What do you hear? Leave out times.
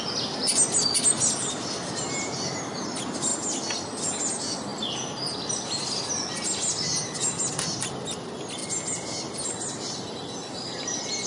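Many small birds chirping over a steady background hiss, with a few brief clicks.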